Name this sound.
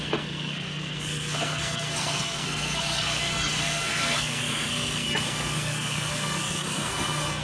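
circular saw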